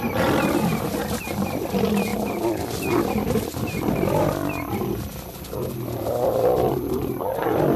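Lions fighting at close quarters: two lionesses and a male lion roaring at each other continuously, with repeated loud surges.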